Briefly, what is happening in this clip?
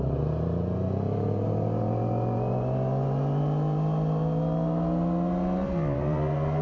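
Yamaha R6's inline-four engine pulling up through the gears.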